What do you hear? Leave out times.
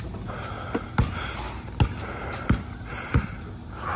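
Basketball being dribbled on a concrete driveway.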